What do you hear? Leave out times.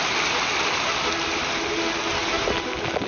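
Shallow brook water rushing steadily down a paved channel, close to the microphone.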